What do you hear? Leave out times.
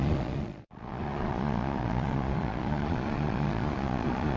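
City street traffic.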